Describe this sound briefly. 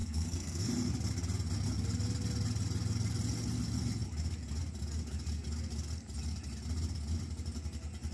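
Drag car's engine idling roughly and blipping at the starting line.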